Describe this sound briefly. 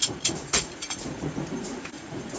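Blacksmith's hand hammer striking red-hot steel on an anvil while forging a basula (carpenter's adze) blade.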